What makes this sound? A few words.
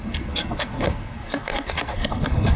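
hatchet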